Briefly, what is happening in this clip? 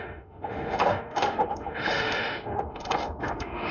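Irregular clicks, knocks and rattles of hands working plastic clips, connectors and panels at the stripped front end of a BMW Z3, with a few sharper knocks.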